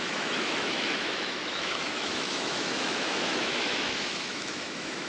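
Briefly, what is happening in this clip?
Gulf surf breaking on the beach.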